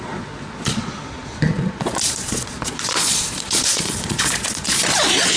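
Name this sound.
plastic wrap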